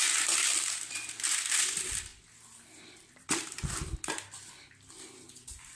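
Wet, scaly vobla being shifted and packed by hand in a plastic bucket for salting: the fish rustle and slide against each other and the bucket wall for a couple of seconds, with a brief bump and dull knock about three seconds in.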